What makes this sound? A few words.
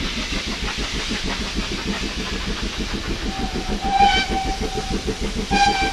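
steam locomotive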